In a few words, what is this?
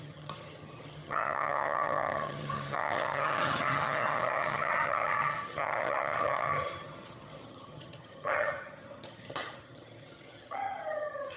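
dog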